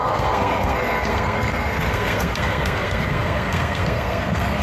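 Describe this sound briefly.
Model freight train rolling past: the wheels of the container wagons click irregularly over the track joints.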